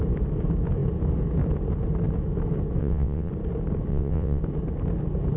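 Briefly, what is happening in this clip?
Steady rush of wind on the microphone over the road rumble of a road bike ridden at time-trial speed, with a few faint ticks.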